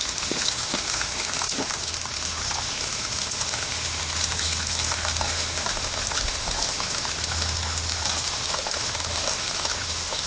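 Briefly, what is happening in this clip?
Steady trickling and splashing of water running into a small garden pond, with a low hum underneath.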